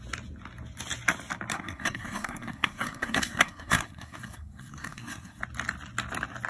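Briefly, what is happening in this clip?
Loose sheets of paper rustling and crinkling as they are handled and shifted, with scattered light clicks and taps.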